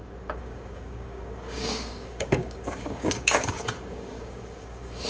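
Desoldering parts off a circuit board: two short hissing swells and a cluster of small clicks and taps of tools against the board, over a low steady hum.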